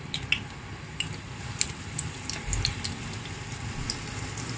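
Spring rolls frying in hot oil in a pan: a soft sizzle with scattered small pops and crackles, and a low bump about three seconds in.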